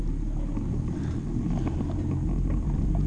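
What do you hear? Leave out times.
Steady low rumble of wind buffeting the microphone of a camera moving along a paved path.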